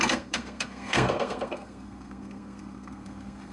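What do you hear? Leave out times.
Metal rattling and clicking as the small burner tray is handled at the firebox of a Wilesco D145 toy steam engine, over a steady low hum.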